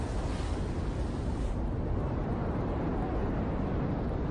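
Loud, steady rushing roar of a bushfire and strong wind, with wind rumbling on the microphone; a high hiss in the noise drops away about two seconds in.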